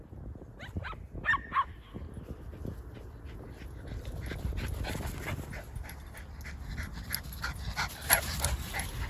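Small dogs at play: two short, high yips about one and a half seconds in, then faint panting and rustling as dogs run across grass.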